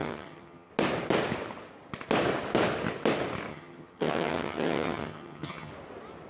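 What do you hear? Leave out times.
Fireworks display.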